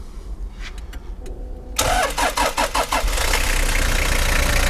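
A 2000 Toyota Hiace's 3.0-litre turbo-diesel engine being started: about two seconds in, the starter cranks it for roughly a second, it catches, and it settles into a steady idle. Heard loud, with the engine cover under the front seat lifted open.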